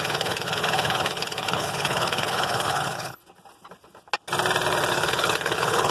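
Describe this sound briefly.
Scroll saw running, its blade cutting through 3/4-inch walnut in a steady drone.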